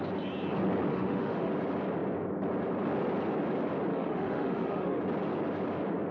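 Loud, continuous roar of a bomber's engines droning in flight, mixed with dense rattling machine-gun fire from the aircraft's gun positions.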